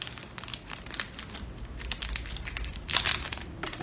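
Snack wrapper crinkling as it is worked open by hand, in a run of small crackles with a louder burst about three seconds in.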